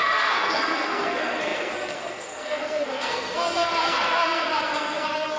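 Futsal ball kicked and bouncing on an indoor court, with children's and spectators' voices calling out. The echoing hall colours the sound.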